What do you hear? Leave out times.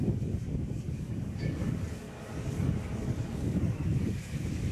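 Heavy wind buffeting the microphone over a DR class 52.80 steam locomotive moving slowly and hissing steam from its cylinders.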